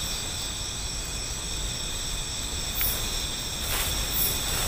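Night insect chorus: a steady, high-pitched chirring at several pitches at once, with a few faint footsteps or rustles in the undergrowth partway through.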